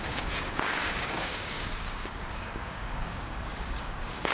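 Lit fuses of two small Jacky Chans ground firecrackers hissing and sparking, over steady wind noise on the microphone, with a sharp crack a little before the end.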